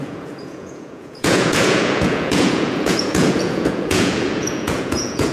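Small plastic seasoning shaker being shaken over a plate of fries: a run of sharp, irregular knocks with a rattly hiss between them, louder and coming two or three a second from about a second in.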